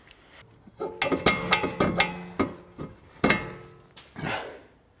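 A run of metallic clanks and knocks with a brief ringing after them, as tools and suspension parts are handled, from about a second in until nearly four seconds in. A short hissing rush follows near the end.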